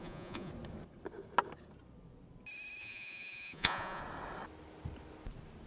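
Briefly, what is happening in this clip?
A string of small handcrafting sounds at a workbench.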